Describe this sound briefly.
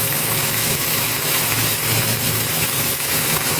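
Welding arc from a wire-feed welder running flux-cored wire.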